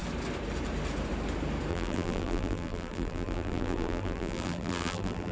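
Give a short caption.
Cabin sound of an Alexander Dennis Dart single-deck bus on the move: a steady engine drone and road rumble, with occasional knocks from the body.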